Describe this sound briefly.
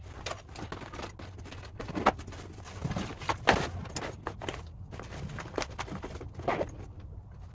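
A backpack being packed and strapped up by hand: fabric rustling and shifting, with irregular sharp clicks and knocks from straps, buckles and gear going in.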